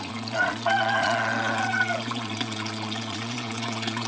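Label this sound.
rooster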